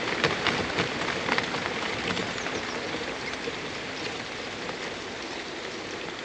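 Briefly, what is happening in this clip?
Steady rain falling, with individual drops ticking sharply on the leaves around the nest.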